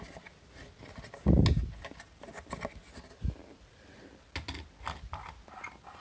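Handling noises of a quartz wall clock being turned and moved: rubbing and light clicks, a dull thump about one and a half seconds in, and a couple of knocks near the end as it goes back against the wall.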